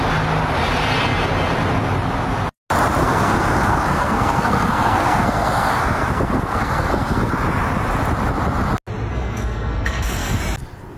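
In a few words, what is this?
road traffic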